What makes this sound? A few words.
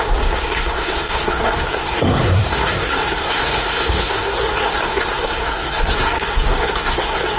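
frying meat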